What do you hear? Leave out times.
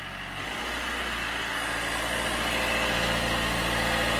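Car's diesel engine brought up from idle and held at raised revs for an alternator charging test.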